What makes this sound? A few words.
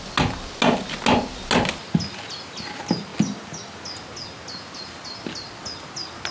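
wood chopping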